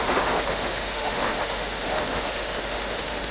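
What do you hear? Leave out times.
Two-stroke single-cylinder engine of a Vespa PX scooter running steadily on the move, over an even hiss of wind and road noise.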